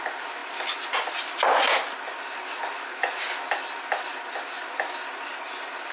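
A spoon stirring melted chocolate and butter in a bowl, scraping and clicking against the bowl, with one louder knock just under one and a half seconds in and lighter taps after it.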